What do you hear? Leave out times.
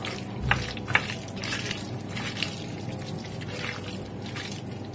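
Soft, wet squishing of a gloved hand mixing marinated pork and black fungus (wood ear mushroom) on a plate.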